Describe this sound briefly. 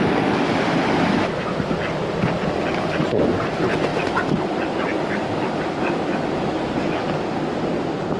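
Steady rush of river water flowing past a mill.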